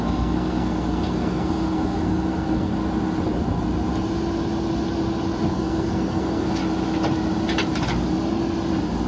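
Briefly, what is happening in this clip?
JCB 3DX backhoe loader's diesel engine running steadily under working load as the backhoe digs, its pitch dipping slightly now and then.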